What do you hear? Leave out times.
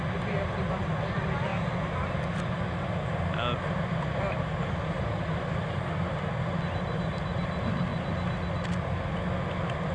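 NASA crawler-transporter's diesel engines running under load as it carries the SLS rocket, a steady low drone that holds even throughout.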